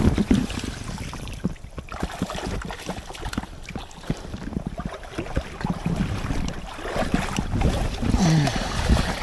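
Shallow stream water splashing and sloshing irregularly with small knocks, as a small hooked brown trout is drawn in and handled in the water.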